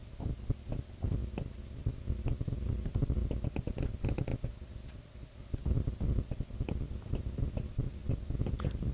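Typing on a computer keyboard with mouse clicks: quick irregular clicks and dull thumps that ease off briefly about four and a half seconds in, then pick up again.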